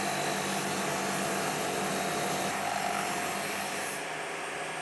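Power saw running steadily as it cuts through an aluminium block, a steady motor hum under the cutting noise.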